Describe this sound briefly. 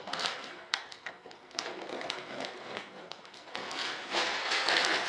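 Plastic vacuum-bagging film crinkling and rustling as it is handled and pressed down by hand, in uneven swells of small crackles.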